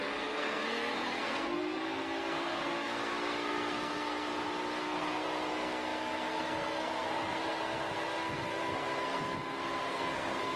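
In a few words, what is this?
boat engine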